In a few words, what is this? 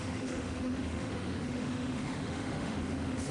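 freight train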